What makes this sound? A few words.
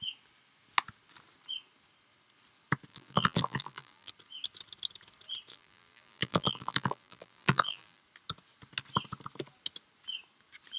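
computer keyboard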